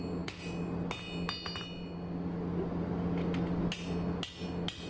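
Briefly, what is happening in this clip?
Blacksmith's hammer striking red-hot steel plate on an anvil in runs of quick ringing blows, with pauses between the runs. A gas forge burner runs with a steady low roar underneath.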